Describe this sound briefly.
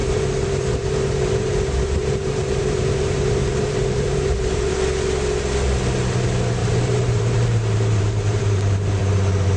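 Zanussi ZWF1421W washing machine spinning, heard from inside its drum: the motor and drum give a loud, steady whine and hum at a constant speed.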